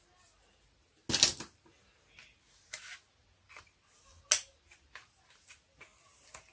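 Cardstock pop-up photo frame being handled and pressed by hand: a brief rustle of card about a second in, a few soft rubs and ticks, and one sharp click a little past the middle.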